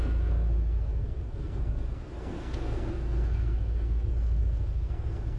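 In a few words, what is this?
wind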